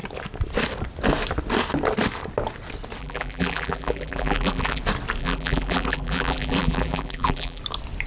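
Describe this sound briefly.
Close-miked eating of jajangmyeon (black bean noodles): continuous wet chewing and biting.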